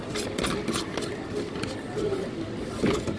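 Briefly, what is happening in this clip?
Plastic candy jars with screw lids being handled in a cardboard display: a few scattered knocks and clicks.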